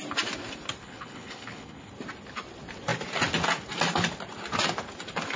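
Irregular scratching and rustling in a box as a pet skunk paws and digs after crickets, a run of quick scrapes in the middle and a sharper one near the end.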